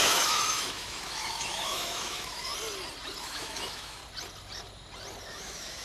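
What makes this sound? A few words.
RC car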